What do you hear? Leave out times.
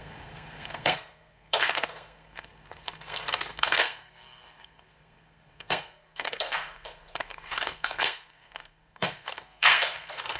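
Mega Bloks Skylanders Giants Trigger Happy toy dart blaster being cocked and fired over and over: a series of sharp snaps, one per shot, with short rattling, scraping cocking strokes between them.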